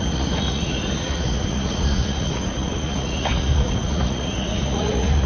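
Outdoor ambience of a steady, high-pitched insect drone over a low rumble.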